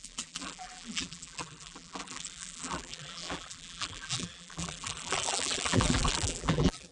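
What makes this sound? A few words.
rock breaking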